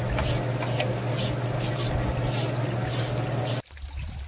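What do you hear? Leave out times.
Water trickling and running across the riffled deck of a gold shaker table, over a steady machine hum.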